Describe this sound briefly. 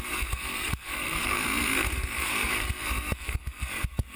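Dirt bike engine running hard and revving up and down while being ridden over a motocross track, heard from a helmet-mounted camera, with frequent short knocks.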